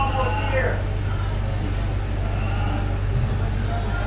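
Steady low drone of a diesel locomotive engine idling, heard from inside its cab, with a man's voice briefly at the start.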